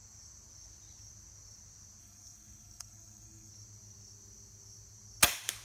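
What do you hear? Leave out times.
A single shot from a Hatsan Nova QE .25-calibre PCP air rifle with a shrouded, moderated barrel.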